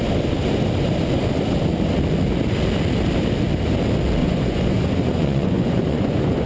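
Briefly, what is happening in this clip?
Steady wind rush and road noise on the microphone of a Yamaha MT-09 Tracer motorcycle riding at speed, with the engine running beneath.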